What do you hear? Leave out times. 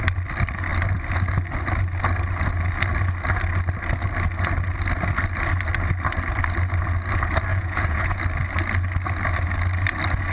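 Wind buffeting the microphone of a camera mounted on a moving mountain bike, over a steady low rumble from the rear tyre and frame on dirt and gravel trail.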